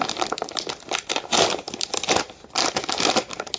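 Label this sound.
plastic bag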